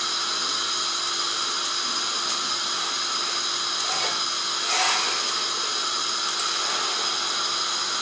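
Steady hiss with a faint, even hum, and one faint short rustle about four and a half seconds in.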